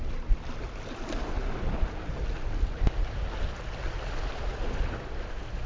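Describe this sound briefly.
Wind buffeting the microphone over choppy sea water washing against jetty rocks.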